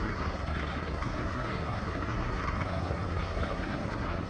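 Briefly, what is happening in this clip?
Motorcycle riding at steady road speed, heard from a camera mounted on the bike: engine running with dense wind rush on the microphone, level and unbroken throughout.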